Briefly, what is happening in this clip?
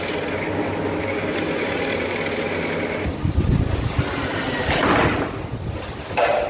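Drill press running steadily, its large bit boring a hinge-cup hole in a wood panel.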